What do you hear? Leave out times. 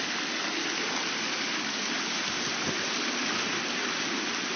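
Steady rushing noise of storm wind and choppy water.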